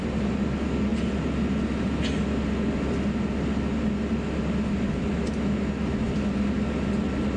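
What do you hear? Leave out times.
Steady cabin noise of an Airbus A350-900 taxiing: a low hum and rumble from the engines near idle, with a faint steady high tone.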